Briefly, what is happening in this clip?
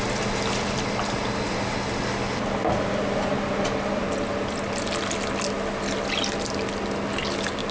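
Kitchen knife chopping soaked wakame seaweed finely on a plastic cutting board.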